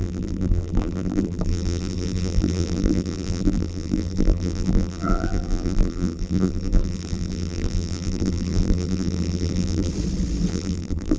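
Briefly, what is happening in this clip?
Mountain bike ridden fast along a leaf-covered dirt singletrack: tyres rolling and crunching over leaves and roots, with the bike knocking and rattling over bumps.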